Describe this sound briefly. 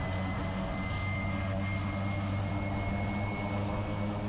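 RAF Puma helicopter's twin turboshaft engines and rotors running, loud and steady.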